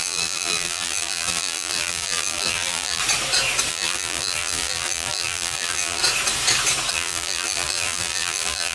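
Stuart Twin Victoria twin-cylinder model steam engine running slowly. Its exhaust hiss fades about half a second in as the supply is turned down, leaving a soft, even ticking from the moving parts at about three ticks a second. The engine has been retimed and re-oiled and is running smoothly, and it stands on bubble wrap, so the mechanical noise is not amplified.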